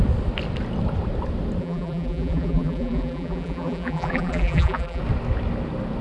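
Kayak paddle strokes with light splashes and drips, a few near the start and a small cluster about four seconds in, over a steady low rumble of wind on the microphone.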